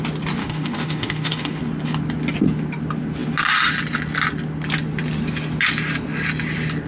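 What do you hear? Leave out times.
Small screws and hardware clinking and a clear plastic parts bag crinkling as hands sort through them for a servo-arm screw.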